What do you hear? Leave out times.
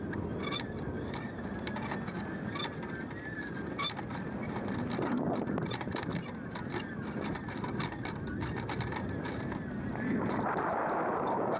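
Wind buffeting the microphone of a camera hung from a kite, with many small clicks and rattles from the swinging rig.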